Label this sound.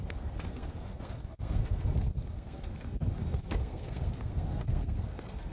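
street ambience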